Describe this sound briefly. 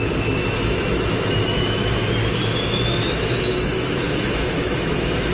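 MiG-15's single centrifugal-flow turbojet heard from inside the cockpit in flight: a loud, steady rumble and roar with a high whine that holds level.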